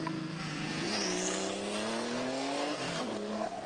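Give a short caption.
Porsche 911 air-cooled flat-six rally engines at full throttle, the revs climbing steeply and dropping back again and again through gearchanges and braking as the cars come through the bends.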